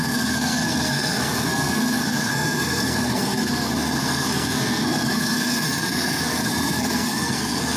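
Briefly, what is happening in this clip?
SDLG crawler excavator's diesel engine running steadily as the machine digs soil, with a steady high-pitched whine over the engine note.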